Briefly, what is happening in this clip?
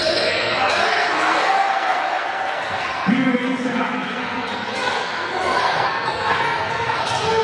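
Basketball game in a gym: a basketball bouncing on the court in repeated sharp knocks, with players' and spectators' voices calling out, echoing in the large hall.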